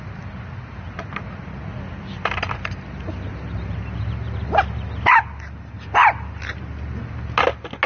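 A small dog barking in a few loud, spaced yaps, then a rapid string of short sharp sounds near the end, over the low steady rumble of skateboard wheels rolling on concrete.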